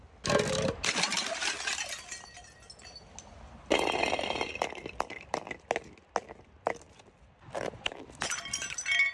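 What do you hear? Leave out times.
Glass bottles breaking, with crunching and clinking of glass shards.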